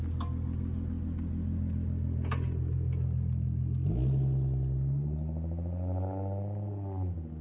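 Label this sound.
car engine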